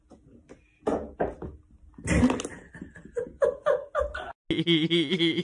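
A person laughing in short, irregular bursts, with a few sharp clicks. About four seconds in, this cuts off and a steady, wavering pitched sound begins.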